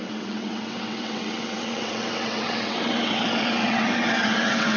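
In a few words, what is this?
vehicle engine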